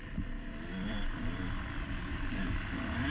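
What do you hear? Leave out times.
Motocross bike engine under race throttle, its revs climbing and falling back again and again, with several sweeps rising in pitch.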